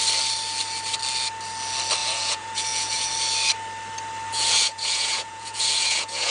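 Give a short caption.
Turning tool cutting into a walnut workpiece spinning on a wood lathe: a rough scraping hiss in quick, uneven strokes as the tool is pushed in and eased off. A steady high whine from the lathe runs underneath.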